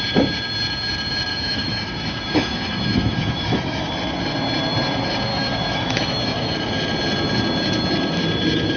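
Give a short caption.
ED4M electric multiple unit departing a platform: its carriages roll past with a steady rumble and a few sharp clicks.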